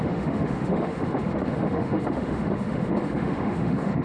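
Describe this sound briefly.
Wind buffeting the microphone over the steady running of a sailboat's engine, motoring under way at part throttle.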